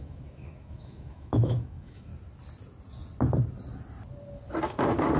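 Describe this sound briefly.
Concrete interlock paving blocks clunking as they are handled and set down.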